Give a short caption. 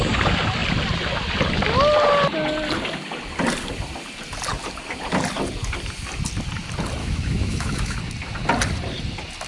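Hand-rowed sampan moving over calm water, its oars dipping and splashing with irregular knocks, under a steady low rumble of wind on the microphone.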